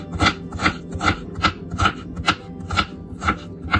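Chef's knife chopping a garlic clove on a wooden cutting board: a steady run of about ten knocks, two to three a second.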